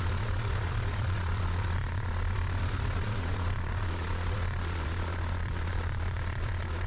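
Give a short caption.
Cessna 172's piston engine and propeller running steadily at low power while the plane taxis, a constant low drone.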